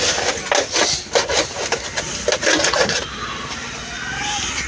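Short rubbing and knocking strokes of hands and a rag working on the metal of a stopped old Ruston diesel engine. There are a handful of them in the first three seconds, the loudest just under a second in and again near three seconds in.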